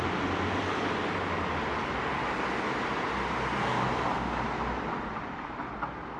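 Ambulance van driving past through a concrete underpass: engine and tyre noise that swells to a peak about four seconds in, then eases into general street traffic.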